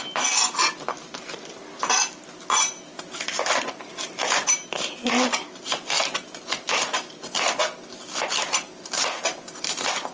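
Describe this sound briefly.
Kitchen knife chopping a green bell pepper on a plastic cutting board: quick, irregular knocks of the blade striking the board, in runs with short pauses between them.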